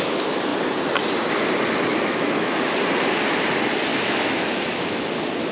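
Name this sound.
ocean waves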